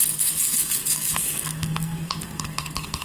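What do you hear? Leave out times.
Clear slime laden with loose glitter and sequins being folded and kneaded by hand in a glass dish: wet squishing with irregular crackling clicks.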